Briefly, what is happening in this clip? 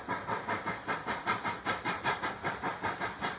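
Durango & Silverton No. 476, a K-28 2-8-2 narrow-gauge steam locomotive, working hard: a quick, even beat of exhaust chuffs that grows steadily louder as the train approaches.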